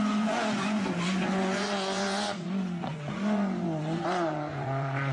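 Peugeot 106 rally car engine revving hard as the car slides through a hairpin, with tyre noise. The revs waver, dipping and picking up again a few times.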